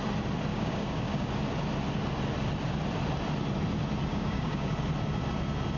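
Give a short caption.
Helicopter cabin noise in steady flight: a constant low engine and rotor drone with a faint high-pitched whine above it.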